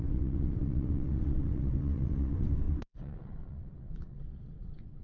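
Car road and engine noise heard from inside the cabin while driving: a steady low rumble that cuts off abruptly about three seconds in and comes back quieter.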